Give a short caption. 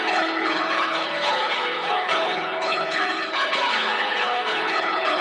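A ring of ten church bells, cast as a complete ring by Taylors of Loughborough in 1948, being change rung, the bells swinging full circle. It is a steady, unbroken stream of strikes in rows that run down in pitch, one row after another.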